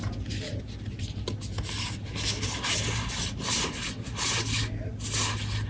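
Magic: The Gathering trading cards sliding against each other as they are moved one by one from a stack in one hand to the other, a run of faint, soft swishes.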